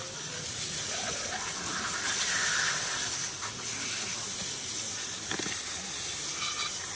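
Water hissing steadily from a hose spraying over a fish on a stone ledge as it is rinsed and scaled; the spray starts suddenly just after the start. A single sharp click near the end.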